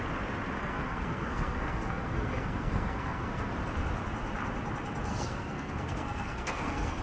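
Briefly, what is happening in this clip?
City street traffic.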